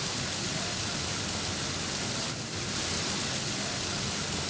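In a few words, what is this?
waterfall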